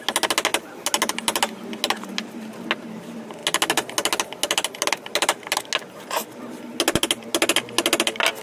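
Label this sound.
hammer and chisel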